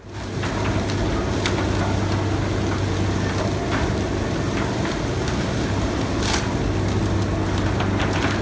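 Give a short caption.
Sugar mill cane carrier conveyor and its electric drives running.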